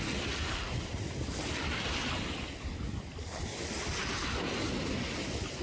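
Small sea waves washing and splashing around someone wading in the shallows, swelling twice, with wind rumbling on the microphone.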